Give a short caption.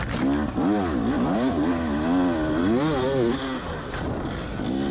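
A KTM 300 XC-W's 300 cc two-stroke single-cylinder engine with an Akrapovic slip-on exhaust, under race load, revving up and dropping back again and again as the rider accelerates, shifts and rolls off through the trail.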